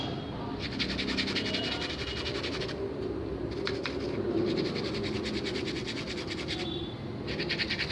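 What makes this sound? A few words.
brush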